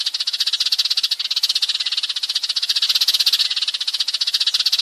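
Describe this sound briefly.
A flock of sparrows chirping and chattering continuously and densely.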